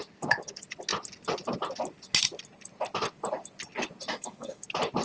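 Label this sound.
pocket watch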